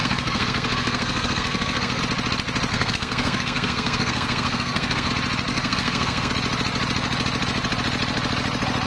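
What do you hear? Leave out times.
Homemade belt-driven circular saw ripping a teak log lengthwise, the blade cutting through the wood over the steady running of its drive engine.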